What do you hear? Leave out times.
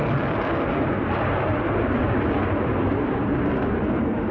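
Eurofighter Typhoon's twin Eurojet EJ200 turbofans at full afterburner through take-off and a steep climb.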